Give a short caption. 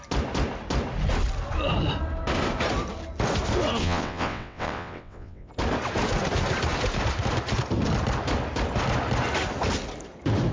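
Gunfight: many gunshots in quick succession.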